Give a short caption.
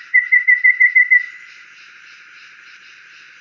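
Golden babbler singing.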